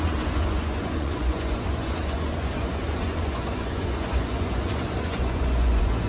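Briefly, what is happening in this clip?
MSRTC bus's diesel engine running under way, heard from inside the driver's cabin: a loud, steady low rumble with engine hum and road noise.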